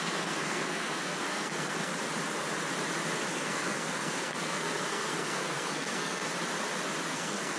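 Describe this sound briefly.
Muddy floodwater rushing steadily down a normally dry desert riverbed in a flash flood after a thunderstorm, with a few faint clicks here and there.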